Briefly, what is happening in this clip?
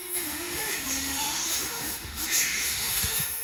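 Several nitro-powered 1/8-scale RC off-road cars racing. Their small two-stroke glow engines rev up and down together in a wavering, high buzz as the cars accelerate and brake around the track.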